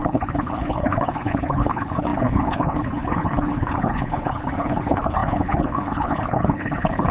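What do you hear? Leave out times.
Steady churning and bubbling of water in a 55-gallon aquarium, heard from inside the tank.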